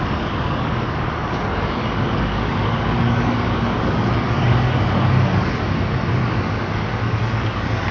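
Street traffic noise with a semi truck's diesel engine as it pulls a livestock trailer through the intersection, its engine drone strongest around the middle.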